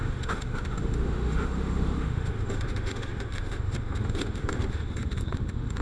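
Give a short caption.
Honda Dio scooter's small single-cylinder engine running at low speed as it rolls across a rough dirt parking lot, with frequent short knocks and rattles from the bumpy ground.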